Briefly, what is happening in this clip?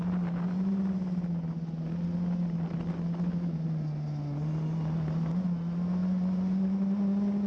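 A classic Formula Ford's 1600 cc Ford Kent four-cylinder engine racing, heard from the cockpit.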